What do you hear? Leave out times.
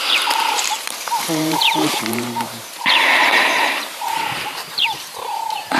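Meerkat pups calling: a steady string of short chirping calls with frequent quick rising squeaks, broken by a few bursts of scratchy noise.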